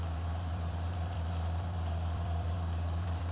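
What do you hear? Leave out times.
Dresser 100G crawler track loader's engine running.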